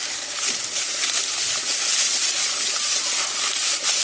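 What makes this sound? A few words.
straw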